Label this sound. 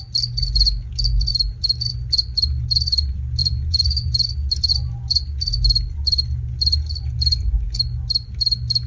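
cricket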